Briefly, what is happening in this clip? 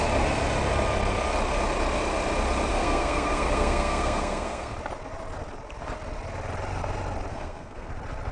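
Motorcycle engine running under way, with heavy wind rumble on the microphone.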